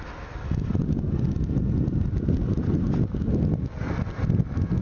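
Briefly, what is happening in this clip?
A Bajaj Platina 100 motorcycle, a small single-cylinder four-stroke, riding along a street, with wind noise on the microphone.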